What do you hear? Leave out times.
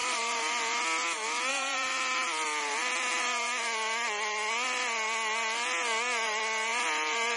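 Petrol brush cutter running.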